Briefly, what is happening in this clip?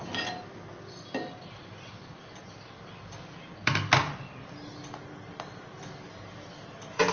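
Metal ladle clinking and scraping against an aluminium cooking pot and a steel serving dish as curry is ladled out. The clinks are scattered.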